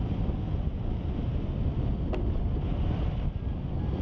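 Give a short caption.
Loud, steady wind rushing over the microphone of a wing-mounted camera on a hang glider in flight: the airflow of gliding flight.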